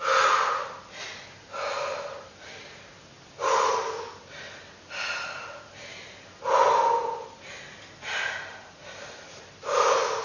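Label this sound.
breathing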